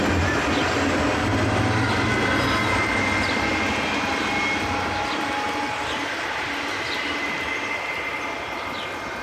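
InterCity 125 High Speed Train pulling away, its rear Class 43 diesel power car's rumble and the wheel noise fading steadily as it recedes, leaving a faint high whine. A short knock near the end.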